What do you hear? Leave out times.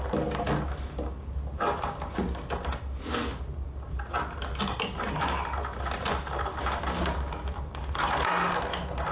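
Rawhide lacing being picked loose with an awl and pulled through a rawhide frame drum's lacing: irregular scraping, rustling and small knocks of hide against hide and wood, coming in clusters, over a steady low hum.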